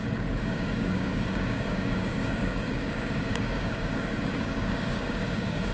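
Diesel locomotives of an approaching heavy coal train running, a steady low rumble.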